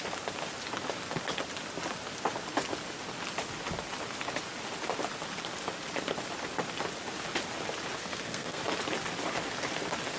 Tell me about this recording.
stafsäter recordings. recorded july, 2008.